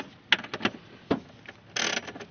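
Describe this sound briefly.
Socket ratchet wrench clicking as it is worked back and forth, tightening the mounting nuts of a new clutch master cylinder. A few separate clicks come first.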